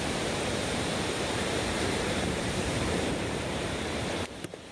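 Surf washing onto a sandy beach, mixed with wind rushing on the microphone. The noise drops sharply about four and a half seconds in, then slowly builds again.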